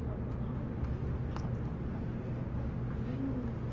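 Steady room hum with faint background voices, and a few short sharp clicks of dissecting scissors cutting into the salmon's body wall behind the pectoral fin, the sharpest about one and a half seconds in.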